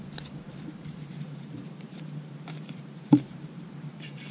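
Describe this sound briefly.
Trading cards being flipped and slid one after another by hand, a scatter of soft clicks and rustles with two sharper taps, over a steady low hum.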